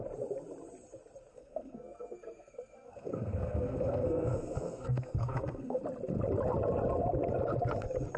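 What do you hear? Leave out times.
Scuba regulator exhaust.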